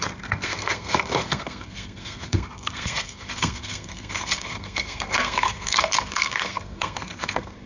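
Hands handling small plastic packaging and a cardboard gift box: a run of clicks, taps and rustling scrapes, busiest around five and a half seconds in.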